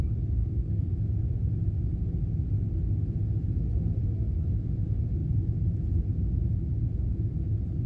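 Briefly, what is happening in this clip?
Steady low rumble inside an airliner's passenger cabin during the descent to landing: engine and airflow noise heard through the fuselage.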